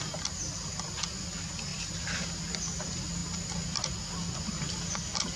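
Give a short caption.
A baby macaque chewing and biting a leaf: scattered sharp clicks.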